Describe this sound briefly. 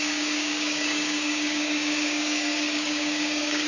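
Hydraulic pump unit of a CNC tube bender running: a steady hum with a constant hiss, and a few light clicks.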